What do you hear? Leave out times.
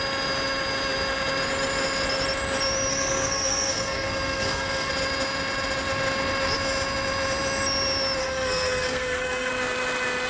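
HobbyKing Bixler 1.1's 1900 kV brushless outrunner motor and pusher propeller running under power, a steady whine heard from the onboard camera with wind rushing past.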